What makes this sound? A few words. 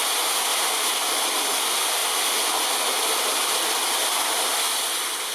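water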